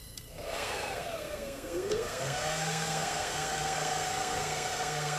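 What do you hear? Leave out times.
Dell PowerEdge R210 II rack server powering on.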